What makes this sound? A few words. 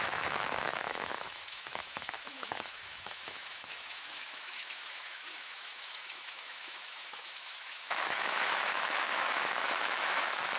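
rain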